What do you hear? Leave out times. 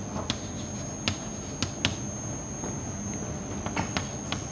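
Chalk writing on a chalkboard.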